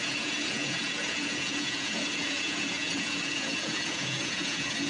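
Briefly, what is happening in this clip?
Bench drill motor running steadily, spinning a pencil held in its chuck as the pencil is fed down into a bar of soap.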